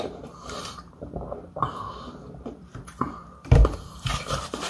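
Sipping a drink through a straw from a large paper soda cup, a run of small irregular mouth noises. About three and a half seconds in comes a single dull thump, the loudest sound, as the cup is set down on the table.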